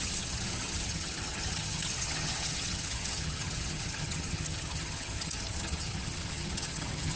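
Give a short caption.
Butter sizzling under a stuffed garlic bread sandwich on a hot tawa griddle: a steady frying hiss with scattered small crackles.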